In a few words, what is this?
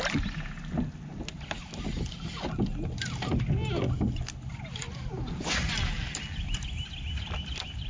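water splashing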